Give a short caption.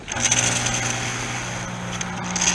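Jura Impressa C5 coffee machine venting through its steam nozzle.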